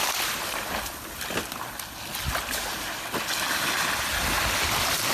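Small waves washing in and hissing on a sandy shoreline, with light wind on the microphone. A few short scrapes come through as plastic spades dig into the wet sand.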